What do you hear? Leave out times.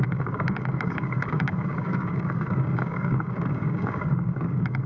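Mountain bike climbing over cobbled and flagstone streets, heard from a camera mounted on the bike: a steady low rumble with wind on the microphone and many scattered clicks and knocks as the bike jolts over the stones.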